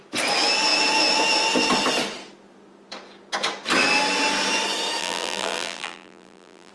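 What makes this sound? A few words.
cordless screwdriver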